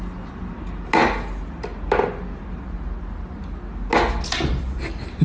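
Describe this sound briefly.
Wooden whack-a-mole cat toy knocking as its pegs are pushed up through the holes and the cat bats at them.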